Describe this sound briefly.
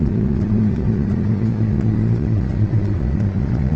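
Car engine running with a steady low hum, heard from inside the cabin as the car moves slowly.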